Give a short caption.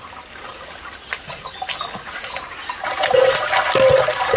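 Enamel ladle scooping cooked peach mash and juice from a steel pot and pouring it into a metal colander, with liquid sloshing and splashing.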